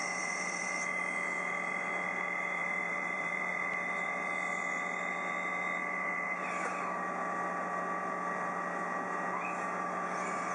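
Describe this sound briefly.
CNC machine running while it machines brass screws: a steady machine hum with several held tones, broken now and then by short sliding changes in pitch and a brief knock.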